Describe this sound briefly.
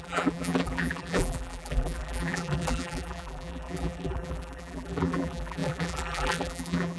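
Spinning reel being wound in against the pull of a hooked fish, under a steady low rumble, with irregular knocks and clicks throughout.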